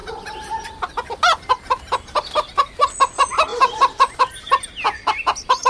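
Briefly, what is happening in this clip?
Chickens clucking and calling.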